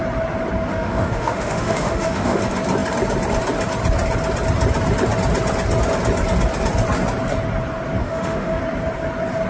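A sewing machine stitching cloth in a fast, even run of clicks, which stops about seven and a half seconds in, over a steady hum.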